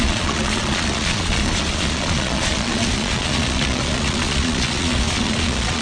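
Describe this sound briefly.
Rows of small fountain jets spraying up and splashing back into a shallow pool, a steady hiss of falling water.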